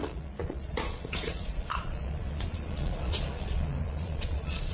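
A few light knocks and clinks of seasoning containers and a spoon being handled on a kitchen counter, three sharp ones in the first two seconds, over a steady high insect chirring.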